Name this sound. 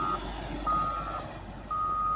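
reversing alarm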